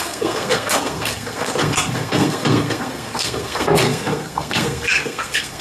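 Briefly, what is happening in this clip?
Eating by hand from a steel thali: fingers scraping and tapping the metal plate while mixing and scooping rice, with chewing and mouth sounds, as irregular short clicks and knocks.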